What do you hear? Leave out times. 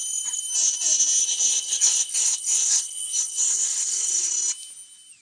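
Dremel rotary tool running at high speed, drilling and cutting through a plastic trim panel, a steady high-pitched whine with the cutting noise coming and going as the bit works the plastic.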